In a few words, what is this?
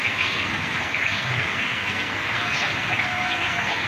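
rooster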